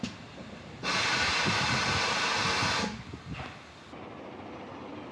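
Steam locomotive, GWR Large Prairie tank engine 4144, letting off a loud blast of hissing steam while running slowly. The hiss starts abruptly, lasts about two seconds and stops abruptly, over a low rumble of the engine moving.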